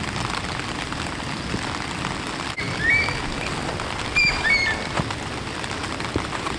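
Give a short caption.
Steady rain falling, with scattered single drops hitting sharply.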